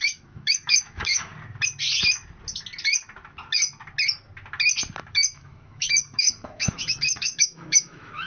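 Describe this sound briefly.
Lovebirds chirping: a rapid, continuous run of short, high-pitched chirps and squawks.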